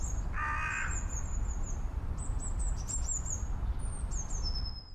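Wild birds chirping: many short, high calls that slide downward, in clusters, with one lower, harsher call about half a second in, over a low steady rumble. The sound fades out near the end.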